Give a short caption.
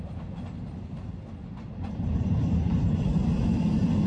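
Chicago 'L' Red Line rapid-transit train running.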